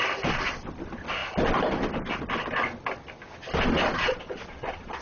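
Punches landing on a hanging heavy bag: four hard thuds, spaced one to two seconds apart, each followed by a short stretch of rustling noise.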